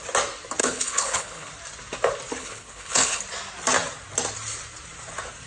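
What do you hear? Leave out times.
A utensil stirring chunks of pork in a stainless-steel pot, clinking and scraping against the metal many times over the bubbling of the simmering sauce.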